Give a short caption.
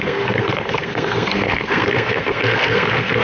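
Bosch electric hand mixer running steadily, its beaters whisking thick cream cheese and egg yolk batter in a plastic bowl.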